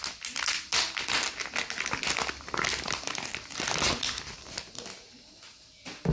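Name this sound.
plastic bag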